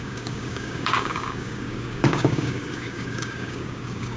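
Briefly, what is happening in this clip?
A screwdriver and small screws clicking and tapping against the plastic chassis of a robot vacuum being taken apart: a few separate sharp clicks.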